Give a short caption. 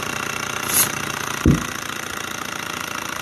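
Bohm HB14 twin Stirling model engine running with steady mechanical noise from its many moving parts as it is oiled.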